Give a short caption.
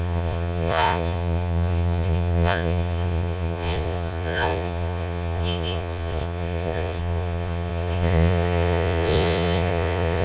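Metal lathe running with a steady low hum, with a few sharp metal clicks as its levers are worked.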